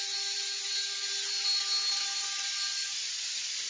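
CNC wood router spindle milling an MDF sheet: a steady whine from the spindle over the hiss of the bit cutting the board.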